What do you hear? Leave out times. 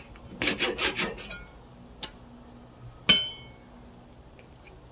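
Kitchen knife and hands working a cleaned squid on a plastic cutting board.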